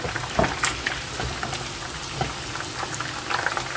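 Flour-coated turkey wings deep-frying in hot oil in a pan, twenty minutes into the first fry: steady bubbling and crackling, with a couple of sharper pops about half a second in.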